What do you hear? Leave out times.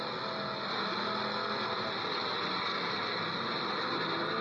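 Several demolition derby cars' engines running and revving at once, some rising in pitch, under a steady high-pitched whine.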